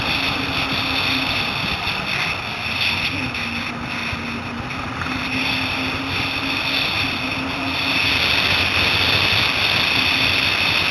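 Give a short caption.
Jet ski engine running at a steady pitch while under way, over a constant rush of water.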